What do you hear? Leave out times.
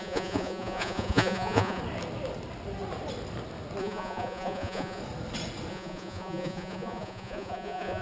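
Hockey play in an echoing indoor rink.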